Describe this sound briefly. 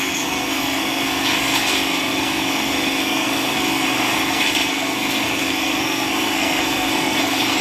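Machinery of a hanging-basket frying production line running with a steady mechanical hum.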